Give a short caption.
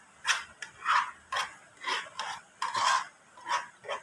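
Plastic plate being scraped clean by hand.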